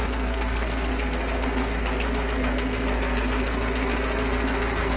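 UMZ-421 inline four-cylinder petrol engine in a GAZ-69 idling steadily, with a rapid, even beat. The engine has just had a major overhaul.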